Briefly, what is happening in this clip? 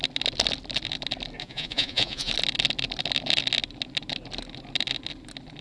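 Wind rushing over the microphone of a camera mounted on a moving road bicycle, with tyre and road noise and frequent small rattling clicks.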